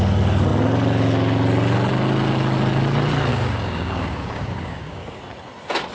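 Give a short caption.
A motor vehicle engine revving.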